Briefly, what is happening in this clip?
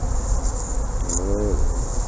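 Honeybees buzzing around the hive entrance.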